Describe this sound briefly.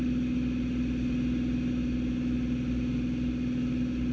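Single-engine propeller plane's engine and propeller running steadily in flight, heard inside the cockpit as a constant drone with a strong low hum.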